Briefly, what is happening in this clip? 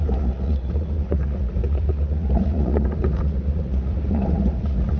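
Wind rumbling on the microphone during an e-bike ride, with scattered knocks and rattles from the bike on the trail.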